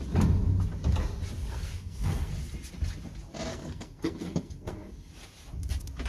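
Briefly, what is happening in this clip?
Old ZREMB licence passenger lift in motion: a steady low rumble from the car and its machinery, with scattered clicks and knocks.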